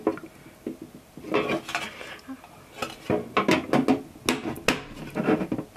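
Metal lid of a perfume gift tin being fitted and pressed shut: scattered metallic rattles and clicks, with two sharp clicks near the end.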